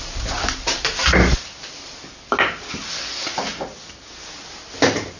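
Pieces of wood knocked and set down on a plywood table-saw sled: four sharp knocks, the heaviest about a second in.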